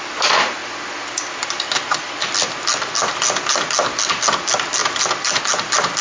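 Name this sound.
ratchet wrench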